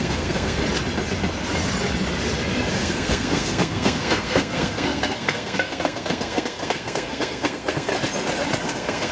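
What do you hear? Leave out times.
A 2ES6 electric locomotive passing close at speed with a freight train and a VL11M locomotive in tow.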